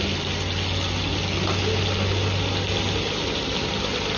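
Kitchen tap water running steadily into a stainless-steel sink, a faint even splashing, with a low hum under it for about the first three seconds.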